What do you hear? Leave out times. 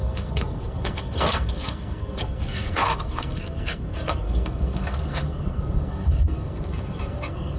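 Soft grass broom (walis tambo) sweeping and brushing across a concrete floor, with a dustpan set down on it, while a puppy plays at the bristles.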